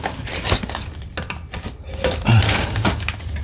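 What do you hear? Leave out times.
Light, scattered clicks and rustles of a scooter's stator wire set and its plastic connector being handled.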